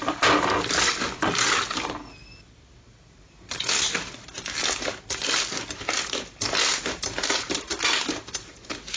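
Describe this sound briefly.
Hands squeezing and kneading slime: a dense, irregular run of wet clicks, pops and crackles.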